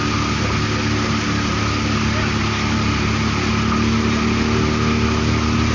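Small aluminium motorboat's outboard engine running at a steady cruising speed, an even drone with a constant hiss of water and wind over it.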